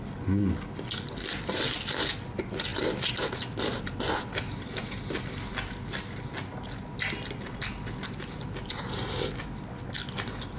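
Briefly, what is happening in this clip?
A man chewing a mouthful of braised beef and noodles close to the microphone: repeated wet smacking and mouth clicks.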